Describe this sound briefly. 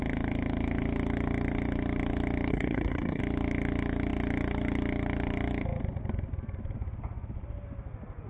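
Pulling garden tractor's engine running loud and steady at one speed, without revving.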